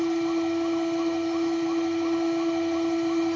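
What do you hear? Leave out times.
CNC router spindle spinning an end mill at 20,000 rpm while milling a pocket in POM (acetal) plastic: a steady high whine at one pitch with overtones above it.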